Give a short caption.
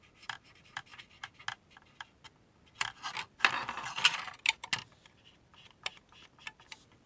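Light clicks and taps of small hobby tools and bottles being handled at a modelling bench.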